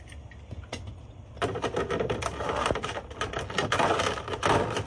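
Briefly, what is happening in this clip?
Clear plastic blister packaging being handled and cut open with a utility knife.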